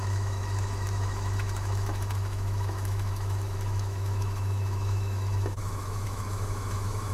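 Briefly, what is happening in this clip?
A KitchenAid stand mixer's motor running steadily with a loud, even hum.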